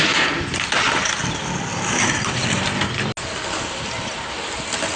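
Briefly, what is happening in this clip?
Skateboard wheels rolling on concrete.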